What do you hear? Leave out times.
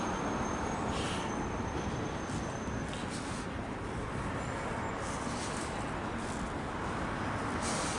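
Steady traffic noise from cars passing on a busy multi-lane city street.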